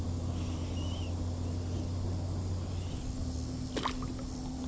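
A steady low rumble, with a faint chirp about a second in and a brief splash about four seconds in as a small largemouth bass is let go into the water.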